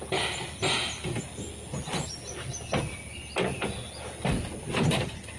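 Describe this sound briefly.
Hino truck cab door opened and a person climbing up into the cab: a string of light clunks and knocks of the door, steps and handholds, with faint bird chirps.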